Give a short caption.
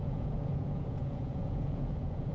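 JR Kyushu 817 series electric multiple unit running along the line.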